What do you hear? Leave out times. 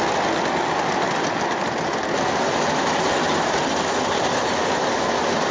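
O gauge model trains running round a layout: a steady whirr and rumble of metal wheels on metal rails, with faint clicks over the track, the level dipping and rising a little as trains pass.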